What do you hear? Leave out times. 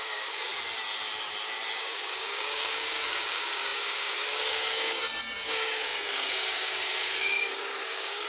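Corded angle grinder working on the forklift's steel bodywork.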